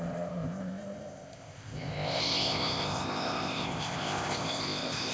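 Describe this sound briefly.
Rally car engines at full throttle on a gravel stage.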